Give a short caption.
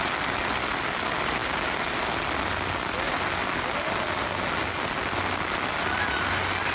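Heavy rain falling steadily, pattering on an umbrella held over the recording phone.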